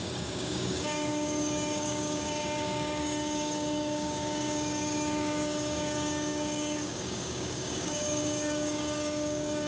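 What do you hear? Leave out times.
CNC router spindle and end mill milling a solid hardwood block, a loud, steady high-pitched whine with cutting noise.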